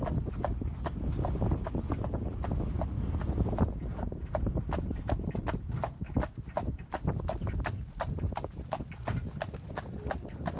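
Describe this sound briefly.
Hooves of a Gelderland horse clip-clopping in a steady, rapid rhythm as it is driven in harness, over a steady low rumble.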